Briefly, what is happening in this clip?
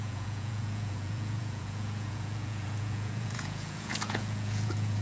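A steady low hum.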